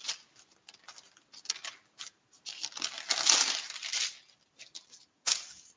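Pages of a Bible being flipped and turned by hand: a run of small papery rustles and crinkles, with a longer rustle from about two and a half to four seconds in and a short one near the end.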